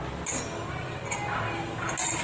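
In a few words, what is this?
kitchen utensils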